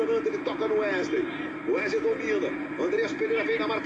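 Portuguese football match commentary from the TV broadcast playing in the background: a commentator talking continuously in a fairly high-pitched voice.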